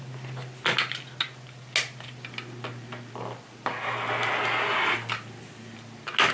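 Rotary cutter blade rolling along an acrylic ruler and slicing through cotton fabric on a cutting mat, a steady rasp lasting about a second and a half. Before it come a few sharp clicks and taps as the ruler and cutter are handled, and another sharp click near the end.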